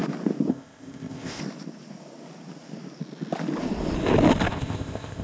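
Skis turning through snow, a scraping swish with each turn, under wind rushing on the microphone. A deep wind rumble on the microphone comes in about two-thirds of the way through and the whole grows louder.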